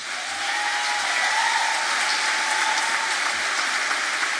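A large auditorium audience applauding at the close of a speech. The applause swells within the first half second, then holds steady.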